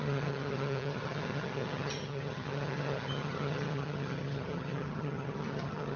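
Steady low electrical hum of a hydraulic elevator at the end of its descent, with a single light clink about one and a half seconds in as the doors open.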